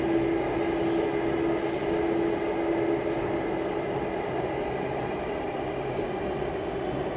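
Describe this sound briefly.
Singapore MRT train running, heard inside the carriage: a steady rumble and rush of wheels on track.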